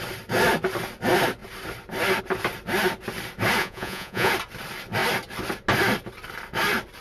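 Handsaw cutting through wood, with steady back-and-forth strokes at about two a second.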